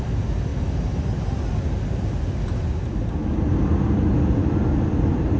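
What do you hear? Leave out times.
Steady rumble and air noise inside the cabin of an Airbus A319 airliner in flight, descending for landing.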